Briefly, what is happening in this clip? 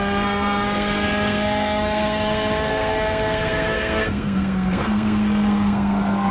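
Spec Racer Ford Gen 3's Ford 1.6-litre four-cylinder engine, heard onboard at full throttle, its pitch climbing slowly.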